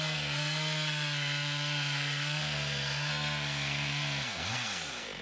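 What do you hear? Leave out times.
Husqvarna 372 two-stroke chainsaw with a 28-inch Sugihara bar, held at full throttle as it cuts through a eucalyptus log.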